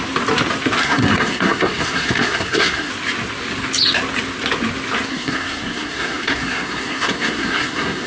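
A sow and her piglets moving about and rooting in a straw-bedded pen: irregular light clicks, scuffs and rustles from trotters and snouts on the plank floor and straw.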